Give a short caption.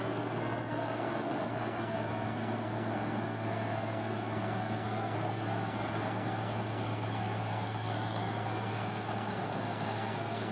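Engine of a New Holland Clayson 1545 combine harvester running steadily while the machine crawls on its half-tracks through a muddy rice paddy: a loud, even, low drone that holds without a break.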